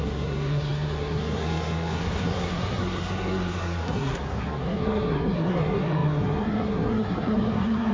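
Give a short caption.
Sterling tri-axle dump truck's diesel engine pulling a loaded-up tag trailer away from a stop and working up through the gears.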